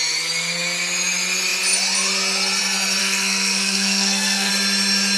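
Brushless multirotor motors, props off, whining steadily on the bench as the throttle is slowly raised; the pitch rises a little about half a second in. The motors are starting unevenly, not all running at the same throttle, a fault the owner sees with the DJI Naza flight controller driving SimonK-flashed HobbyKing BlueSeries 30A ESCs.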